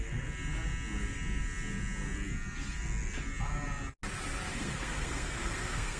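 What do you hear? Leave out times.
Electric hair clippers and a T-blade trimmer buzzing as they cut short hair and shave a line design into the side of the head.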